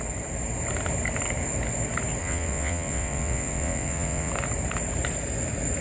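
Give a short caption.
Crickets chirring steadily in a night-time chorus, a constant high-pitched trill, with scattered faint small clicks on top.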